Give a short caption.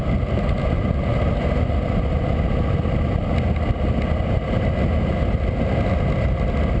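Harley-Davidson V-twin motorcycle engine running steadily at cruising speed, mixed with steady wind rush over the bike-mounted camera's microphone.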